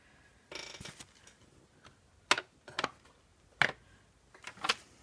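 Paper and craft pieces being handled on a table: a short rustle about half a second in, then several sharp clicks and taps.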